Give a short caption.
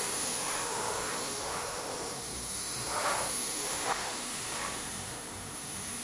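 Paint spray gun hissing as candy paint is sprayed on in passes to deepen the colour, the hiss swelling and easing several times.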